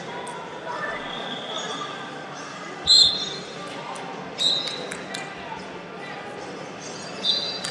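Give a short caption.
Ambience of a large, echoing hall during wrestling: many voices murmuring in the distance, with scattered sharp thuds and squeaks and several short high-pitched whistle blasts.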